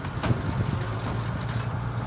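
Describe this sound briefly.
Crane truck's engine running steadily under a broad road-and-air noise, with a few short knocks and rattles of gear in the open truck bed.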